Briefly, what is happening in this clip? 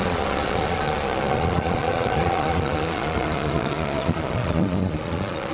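V/Line diesel locomotive approaching, its engine note slowly falling in pitch over a steady rumble of the train.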